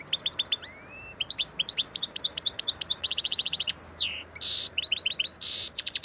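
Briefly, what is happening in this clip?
European goldfinch singing.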